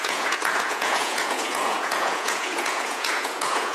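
A congregation applauding: steady clapping from many hands, with the priest's own sharper claps standing out.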